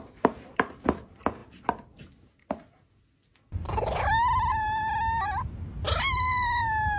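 A run of sharp taps, about three a second and fading out. After a short gap, a chihuahua howls twice: two long, high howls, the second sagging slightly in pitch.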